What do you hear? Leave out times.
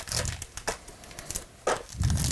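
Plastic and foil packaging of a trading-card box being torn and crinkled as the box is opened and a foil pack unwrapped, with soft bumps from handling the box.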